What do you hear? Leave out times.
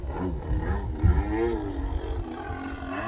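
OS 33GT single-cylinder two-stroke petrol engine of a model Extra 330 aerobatic plane in flight.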